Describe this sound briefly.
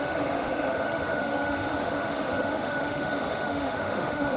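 Professional dog grooming dryer running steadily, blowing air over a dog's wet coat: a constant rush of air with a steady hum and a faint high whine.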